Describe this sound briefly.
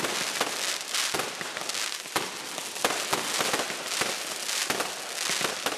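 Fireworks display firing a continuous barrage: rising comets and aerial shells bursting.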